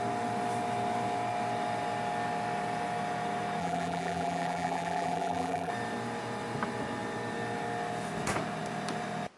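Steady mechanical hum of a refrigerator running, with a constant whine in it. Near the end glass bottles clink sharply a couple of times, and then the hum cuts off suddenly.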